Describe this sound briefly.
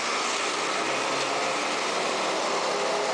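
Vermeer BC1000 brush chipper's engine running loud and steady.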